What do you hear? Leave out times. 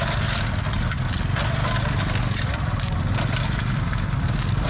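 Steady low rumble with scattered clicks and splashes: live freshwater snails being scooped by hand from a metal basin of water, their shells knocking together, and dropped into a plastic basket.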